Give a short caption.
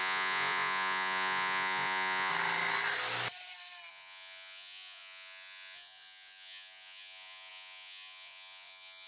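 Corded jigsaw running and cutting curves in a walnut board.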